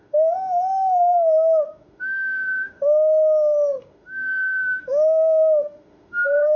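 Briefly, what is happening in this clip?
A toddler's attempt at whistling.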